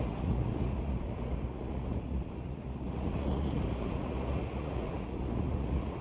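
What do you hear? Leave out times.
Loud, steady wind rumbling over the microphone of a camera on a paraglider in flight, from the rush of air past the pilot's harness and risers.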